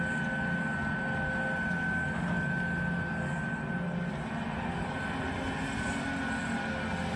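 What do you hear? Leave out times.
Caterpillar 320D hydraulic excavator's diesel engine running steadily under working load as it digs, with a steady high whine over the engine note.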